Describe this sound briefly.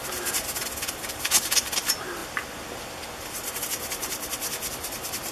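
Paper towel wet with isopropyl alcohol rubbed quickly back and forth over a soldered brass part, a light scratchy rubbing that wipes off the flux.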